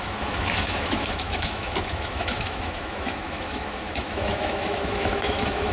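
Horse's hooves striking a sand-and-gravel arena: an uneven series of knocks and clicks, thickest in the first couple of seconds, with one sharp knock near the end. A bird coos faintly in the background toward the end, over a low rumble.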